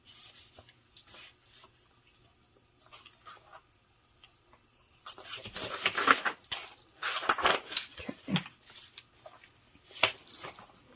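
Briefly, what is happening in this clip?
Sheets of paper being handled on a craft table: mostly quiet with scattered light taps and rustles.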